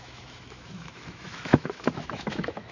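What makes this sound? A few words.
knocking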